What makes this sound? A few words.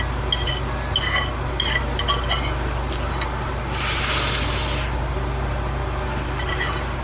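fork on plate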